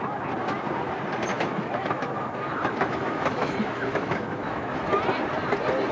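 Miniature park train running, its open passenger car rolling along with a steady rumble and irregular clicks and clatter from the wheels on the track.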